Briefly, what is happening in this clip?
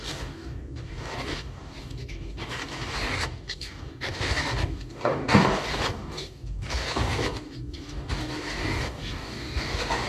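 Plastic pop-up desk socket being screwed by hand into its threaded collar in a wooden table top: irregular rubbing and scraping of plastic on the thread and against the wood, in short repeated strokes.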